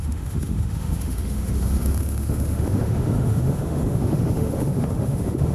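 Motorcycle engine running while riding along a street, with a steady wind rumble on the microphone.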